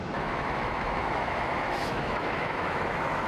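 Busy city road traffic: a steady, loud noise of cars and buses running past, starting a moment in.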